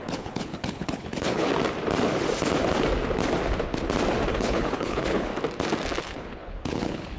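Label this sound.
firework battery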